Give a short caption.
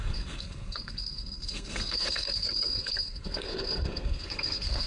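Footsteps crunching on dry, stony ground, with rustling and knocks of clothing and handling close to a body-worn camera. A steady high-pitched whine runs underneath.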